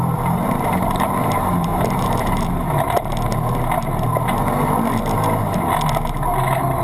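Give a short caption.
Can-Am Commander 1000 side-by-side's V-twin engine running steadily under way, its pitch wavering with the throttle. Over it a light clicking comes from the GoPro camera case, which something on the case was rattling against, perhaps because it was loose.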